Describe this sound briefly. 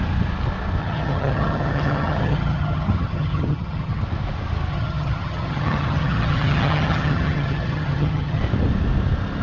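A motorcycle being ridden, giving a steady mix of engine and road noise.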